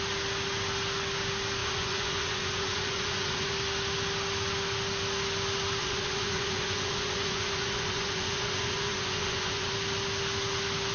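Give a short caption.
CNC gantry profile-cutting machine's torch cutting through a steel plate: a steady, even hiss with a single steady mid-pitched tone running through it.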